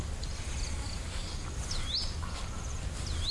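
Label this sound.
animal call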